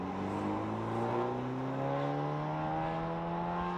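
Turbocharged 1.5-litre four-cylinder of a 2017 Honda Civic Si, running with a catless downpipe and muffler delete, pulling hard under full throttle, heard from inside the cabin. Its note climbs steadily in pitch as the revs rise through the gear.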